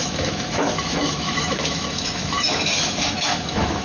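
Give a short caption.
Fried banana pieces tipped from a glass bowl into a wok of toasting flour, with a handful of light clinks and knocks of bowl and spatula against the pan.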